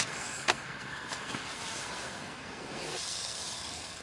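Handling of a metal rack of glass jars: a knock at the start that rings off briefly, a sharp click a little later and a few faint ticks, then a soft hiss.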